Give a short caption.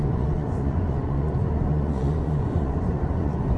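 Steady low drone of a Boeing 737-800's CFM56-7B engines and airflow heard inside the passenger cabin.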